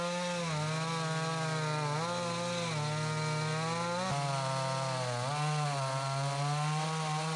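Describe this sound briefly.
Petrol chainsaw engine running loudly at a steady speed.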